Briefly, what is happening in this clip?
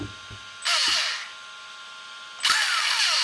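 Brushless RC truck motor, a 6000kv 5.5T fed by a 120 A Hobbywing ESC, given three short throttle bursts: each a high whir of motor and drivetrain that winds down with a falling whine. A few light knocks come just before the first burst. It is the first test run of the newly installed motor.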